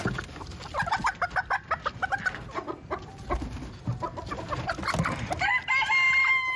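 Chickens squawking as hens are handled and taken out of their cage: a quick run of loud, harsh calls, then one long steady call about five and a half seconds in.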